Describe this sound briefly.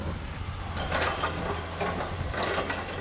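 PC40 mini excavator's diesel engine running steadily while it works, with repeated clanks, cracks and scrapes from the bucket and debris.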